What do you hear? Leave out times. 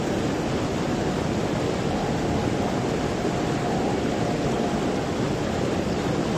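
Fast river water rushing and churning along a concrete embankment, a steady, even rush of noise.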